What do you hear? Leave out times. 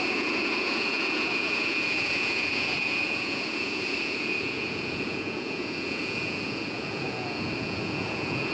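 Boeing B-1B Lancer's four General Electric F101 turbofan jet engines running at low taxi power.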